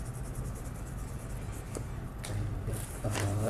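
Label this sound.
pen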